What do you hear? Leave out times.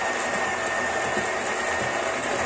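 Krups EA81 bean-to-cup espresso machine running a coffee cycle.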